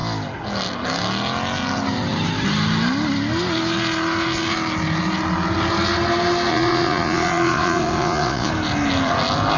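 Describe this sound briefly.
Drift cars sliding past at high revs, a C5 Corvette's V8 among them, with tire squeal and skidding.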